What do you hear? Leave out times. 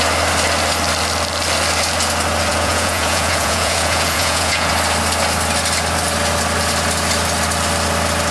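Tractor engine running steadily under load, driving a Seppi forestry mulcher whose spinning rotor shreds scrub and small trees, with scattered cracks and snaps of wood being chewed up.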